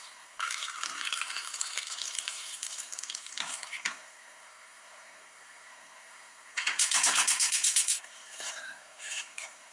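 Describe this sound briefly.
Kitchen food-preparation noises: several bursts of handling as ingredients and a packet are dealt with at a pot.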